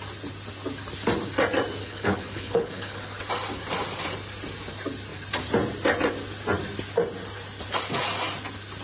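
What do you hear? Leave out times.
An automatic handle-clip welding machine cycles while thin tinplate drum lids are loaded and taken out.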